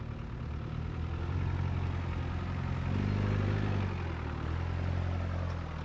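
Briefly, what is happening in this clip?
Off-road 4x4 engine working under load, its pitch rising and falling repeatedly as the throttle is blipped.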